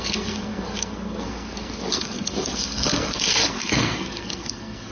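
A steady low hum with scattered sharp clicks and knocks, a few of them louder, around the middle of the stretch.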